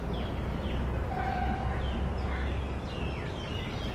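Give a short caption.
Several birds chirping and calling, short scattered calls over a faint steady outdoor background.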